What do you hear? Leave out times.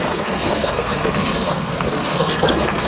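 Steady rush of river water flowing around the angler, with small ticks and rustles scattered through it.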